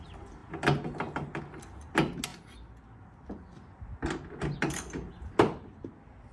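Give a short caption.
Click-type torque wrench being worked on the bolts of a spare tire carrier.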